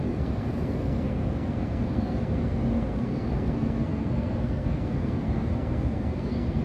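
Steady low rumble of outdoor urban background noise, with a faint steady hum and a few faint, brief high chirps now and then.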